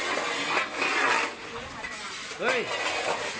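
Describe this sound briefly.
Indistinct voices over a steady noisy background, broken by three brief dropouts to silence.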